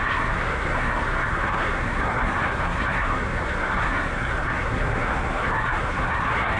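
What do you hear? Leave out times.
Wading through a shallow, rocky creek: steady splashing and sloshing of feet in the water, with the creek running over the rocks.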